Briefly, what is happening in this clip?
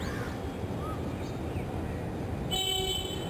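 Steady urban traffic noise.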